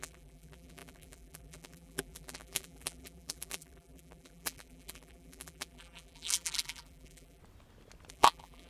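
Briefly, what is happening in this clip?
Wood campfire crackling.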